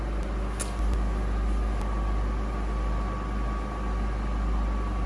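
A steady low mechanical hum and rumble with a thin, constant high whine over it, and a few faint clicks about half a second in.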